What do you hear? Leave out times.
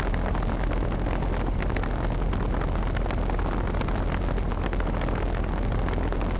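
York Affinity Series 3S 3.5-ton central air-conditioner condensing unit running, its condenser fan blowing air straight up past the microphone. The result is a loud, steady rush of air over a deep, even rumble.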